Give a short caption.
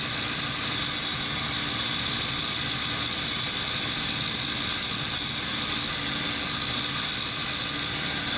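P-51 Mustang's V-12 piston engine and propeller running steadily in cruise flight, heard from inside the cockpit with the rush of air over the canopy. The drone stays even throughout.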